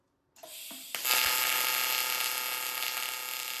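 TIG welding arc on aluminum, striking with a click about a second in, then buzzing steadily with a hiss until just before the end.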